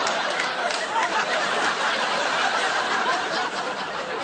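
Audience laughing, a dense steady wash of laughter.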